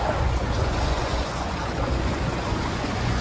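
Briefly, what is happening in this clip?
Steady rumbling wind noise on the microphone outdoors, rising and falling slightly in level.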